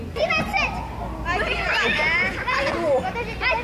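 Children's voices while they play: several children calling out and chattering at once, high-pitched.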